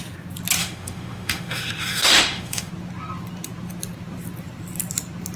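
Paper cookie cutouts being handled and put onto a glass jar: scattered light clicks and rustles, with one loud short rasp about one and a half seconds in.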